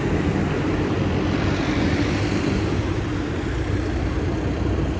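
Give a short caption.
Road traffic on a city roundabout.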